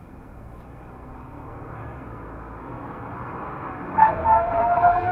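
Car driving on a test track: steady road and wind noise, slowly building, joined about four seconds in by a rising whine.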